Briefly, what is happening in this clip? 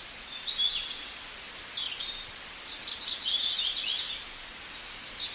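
Several woodland songbirds singing and calling at once: many short, high chirps, trills and quick runs of repeated notes that overlap, over a faint steady hiss.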